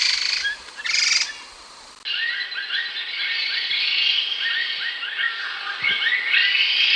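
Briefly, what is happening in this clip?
Khướu đầu xám laughingthrush singing: loud bursts of rich, chattering phrases separated by short pauses.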